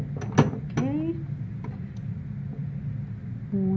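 A single sharp glass clink, a glass pipette tapping a test tube, about half a second in. It is followed by a brief rising voice sound and, near the end, a held hummed tone, over a steady low room hum.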